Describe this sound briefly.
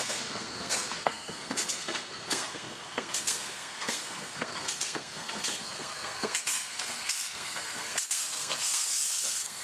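PKP Pt47 steam locomotive working under steam.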